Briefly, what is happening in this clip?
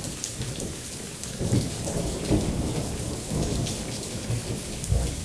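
Steady rain falling.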